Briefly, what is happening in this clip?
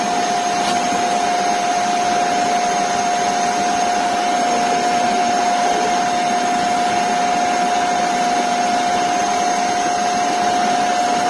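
Small wood lathe running at steady speed, a steady whine over a hiss, while sandpaper is held against the spinning stabilized-wood handle.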